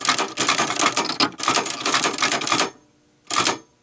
Sound effects > Objects / House appliances
Typewriter Typing 02
A foley recording of a vintage typewriter at medium distance of the microphone typing swiftly.
Una grabación de foley de una máquina de escribir vintage a distancia media del micrófono escribiendo rápidamente.
Bell, Ding, Foley, Keyboard, Keys, Mechanical, Old, Typewriter, Vintage